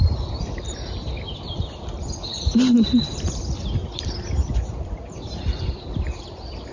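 Small birds chirping in the background over a low wind rumble on the microphone, with one short, low voice-like sound about two and a half seconds in.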